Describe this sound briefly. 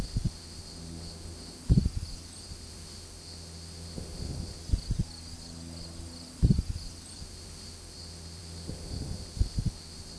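A steady, high, pulsing chirr like crickets runs throughout.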